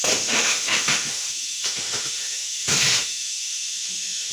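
A hand rubbing and scraping flour and melted butter against a glazed clay mixing dish: a few brief gritty scrapes, the strongest about three seconds in, with quiet between.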